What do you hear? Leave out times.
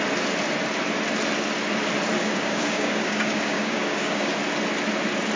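Food-production line running: wire-mesh conveyor belts and their machinery give a steady mechanical noise with a constant low hum.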